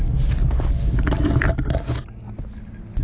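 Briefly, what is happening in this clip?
Footsteps, scuffs and clinking gear of a hiker scrambling up a steep root-covered trail, heard close on a body-worn action camera, over a steady low rumble of wind and handling noise.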